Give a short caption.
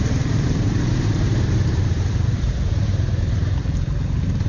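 Quad (ATV) engine running at low speed, its revs rising and falling as it crawls along a muddy track.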